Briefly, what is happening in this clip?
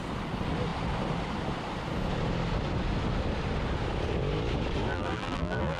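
Trials motorcycle engine, its throttle worked up and down as the bike picks its way through a flooded stream bed, over the rush of fast-flowing water.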